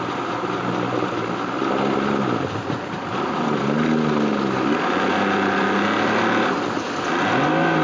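Jon boat's outboard motor being throttled up and down in several surges, its pitch rising and falling each time while the propeller churns the water.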